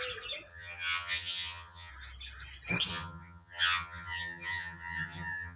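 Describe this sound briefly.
Many cage birds in a mixed-species aviary chirping, squawking and calling over one another without a break, with a few sharp clicks among the calls.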